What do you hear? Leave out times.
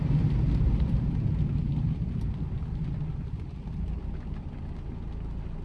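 Cabin sound of a Mazda MX-5 Miata 1.8 driving on wet city streets: the four-cylinder engine's low drone under a hiss of tyres on wet road and rain on the car, with a few sharp clicks.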